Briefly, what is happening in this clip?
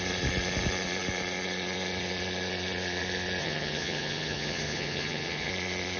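Needle scaler running steadily, its needles hammering rust and scale off a cast steam-engine part.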